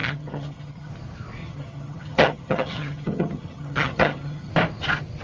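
Wooden draughts pieces knocked down onto a board in a quick, uneven run of about ten sharp clacks, most of them in the second half, over a steady low hum.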